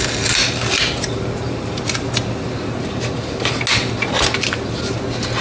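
Tape being peeled off the end of 120 roll film and its paper backing handled at the slot of a plastic daylight developing tank: scattered sharp clicks and crackles, four louder ones at irregular intervals, over a low steady hum.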